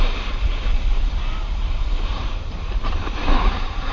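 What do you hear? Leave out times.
Snowboard sliding over packed snow: a hissing scrape that swells and fades as the board turns, over a steady low wind rumble on the microphone.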